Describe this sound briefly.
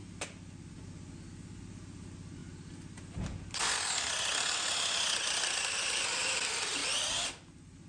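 DeWalt DCD709 20V Atomic brushless drill in drill mode, boring through pine boards with a wood-boring bit. There are four runs of high motor whine mixed with the chewing of wood.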